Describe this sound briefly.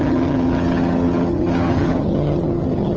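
Yamaha Raptor 700R's single-cylinder four-stroke engine running under throttle while riding, its pitch rising and falling again and again as the throttle is opened and eased off.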